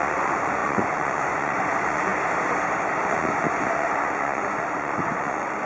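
Diesel railcar idling at a station platform: a steady engine rumble with a few faint ticks and knocks.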